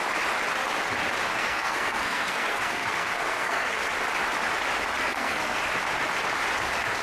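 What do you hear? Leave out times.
Audience applauding.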